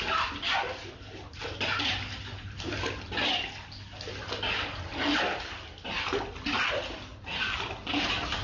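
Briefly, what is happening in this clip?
Shallow floodwater being bailed off a floor.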